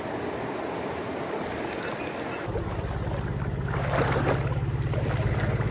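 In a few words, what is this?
stream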